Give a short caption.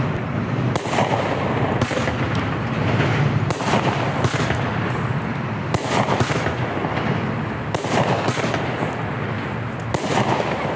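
Black Cat Picnic Pack firework cakes (three six-shot cakes) firing their aerial shots.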